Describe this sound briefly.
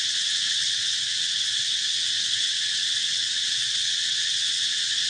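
Insect chorus: a steady, high-pitched buzzing drone that runs without a break or change.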